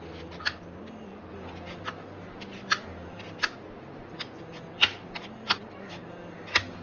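Sharp light taps or clicks, about nine at irregular intervals, over a steady low hum.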